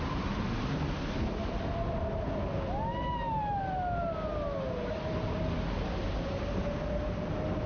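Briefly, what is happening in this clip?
Steady rushing noise of a log flume ride in its dark interior, with long pitched tones that waver in pitch.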